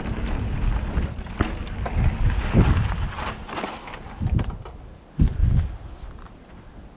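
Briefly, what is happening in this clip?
Mountain bike rolling down a dirt forest trail, heard through the bike or helmet camera as a heavy rumble of tyres, rattle and wind on the microphone.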